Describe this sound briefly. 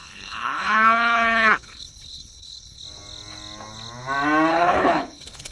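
A cow mooing.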